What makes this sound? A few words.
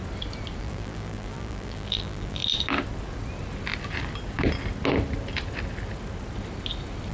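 hand tools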